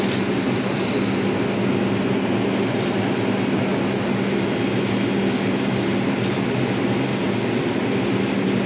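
Steady interior noise of an R142 subway car held during a delay: a constant hum with an even rush of air from the car's ventilation and onboard equipment.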